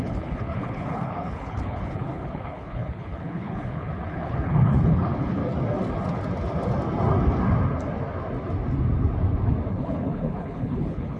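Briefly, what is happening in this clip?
Sun Country Airlines Boeing 737's jet engines at takeoff power during its takeoff roll and lift-off.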